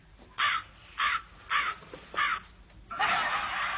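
A crow cawing four times, about half a second apart, after a brief wobbling tone at the start. A steady hiss-like noise comes in near the end.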